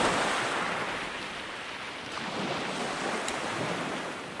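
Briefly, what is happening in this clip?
Ocean surf.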